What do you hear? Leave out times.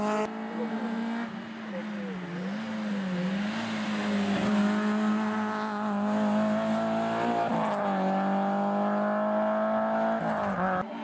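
Small hatchback rally cars' engines revving hard, the pitch climbing and dropping again and again through gear changes as each car approaches and passes. Several cars are heard one after another.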